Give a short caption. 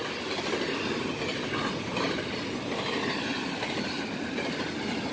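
Florida East Coast intermodal freight train rolling past at speed: steady rumble of wheels on rail from the passing double-stack cars, with occasional sharp clacks as wheels cross the rail joints.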